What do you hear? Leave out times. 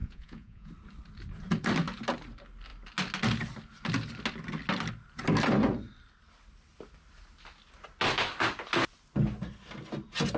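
Clicks, knocks and thunks as a plastic trim panel is unscrewed and prised off a Vauxhall Vivaro van's rear door.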